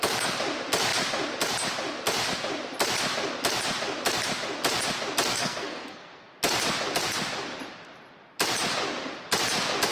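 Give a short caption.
HM Defense HM15 Commander MB5 AR-15 in 5.56 NATO fired semi-automatically.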